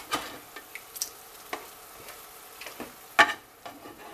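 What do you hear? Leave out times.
Chicken cooking in soy sauce and brown sugar in a square nonstick pan, a faint sizzle.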